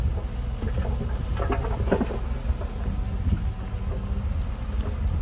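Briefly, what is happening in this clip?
Dump truck tipping a load of rock and soil: loose rocks clatter out of the raised bed in several bursts over the steady low running of heavy diesel engines.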